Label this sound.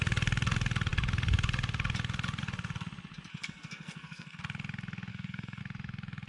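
minibike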